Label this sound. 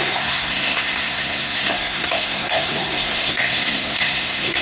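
frying paste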